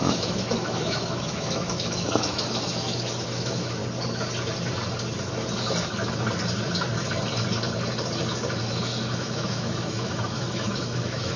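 Reef aquarium water circulating: a steady splashing and trickling of water, with a low steady hum underneath.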